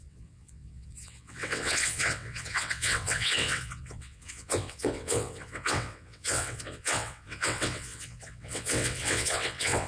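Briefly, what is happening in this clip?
Slime being kneaded, stretched and pressed by hand: rapid sticky clicks and wet pops in bursts, with short pauses between them.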